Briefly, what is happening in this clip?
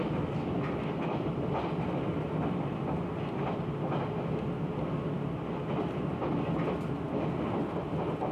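Inside a 485-series electric train car running at speed: a steady rumble of wheels on rail, with repeated clicks and clacks from the rail joints.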